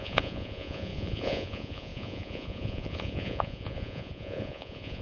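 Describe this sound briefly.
Mountain bike riding down a dirt forest trail: steady tyre rumble and wind noise, with a couple of sharp rattles from the bike over bumps.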